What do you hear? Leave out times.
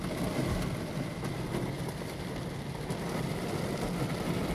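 Heavy downpour with hail in a severe thunderstorm: a steady hiss of rain with scattered sharp ticks of hailstones.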